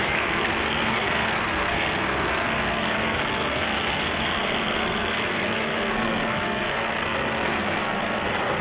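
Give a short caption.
Corn-drying plant machinery running: a loud, steady rushing noise with a constant low hum underneath.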